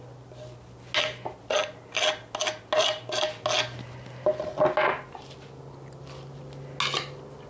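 Metal utensil scraping grated carrot off a wooden cutting board into a clay bowl: a run of short rasping strokes, about two a second, then a few louder scrapes about four and a half seconds in and one more near the end.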